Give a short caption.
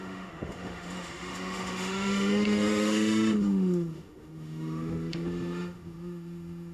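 Rally-raid cars at speed on gravel stages, one after another: engines revving up and down through the gears over the rattle of loose gravel.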